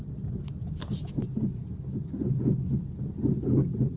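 Repeated low knocking from a car's front suspension while turning, about four knocks a second, louder in the second half. It is a fault noise that comes with the turn, which the owner calls real bad and links in part to noisy struts.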